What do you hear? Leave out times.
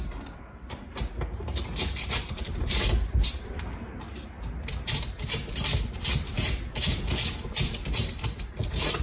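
Metal hand tools and engine parts clinking and clattering on a steel workbench as they are picked up and handled.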